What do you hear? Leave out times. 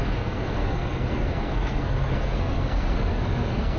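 Low, steady rumble of city traffic.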